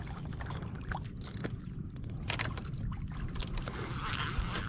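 Water lapping and slapping against the hull of a small outrigger boat, in short irregular splashes, over a steady low rumble.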